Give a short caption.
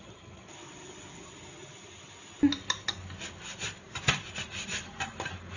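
A granite-coated frying pan clattering and knocking against the gas stove's pan support as it is moved and shaken.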